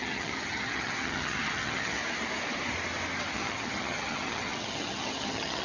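Steady rain falling on grass and leaves: an even, unbroken hiss.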